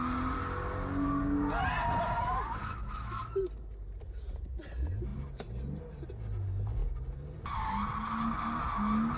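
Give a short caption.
BMW E36 drifting, heard from inside the cabin: the engine revs up and falls back again and again while the tyres squeal.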